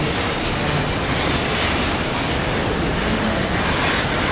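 Steady rushing roar of fast river water, the Coquihalla River running through its gorge, carrying into a rock tunnel.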